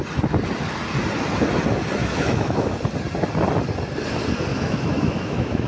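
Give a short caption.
Wind rushing and buffeting over the microphone of a moving motorcycle, mixed with its engine and road noise as it cruises steadily.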